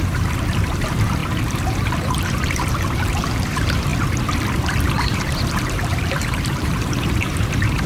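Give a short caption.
Shallow stream water trickling and flowing steadily over stones.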